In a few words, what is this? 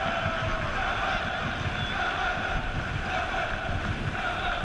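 singing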